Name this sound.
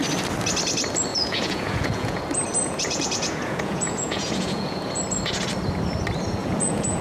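songbird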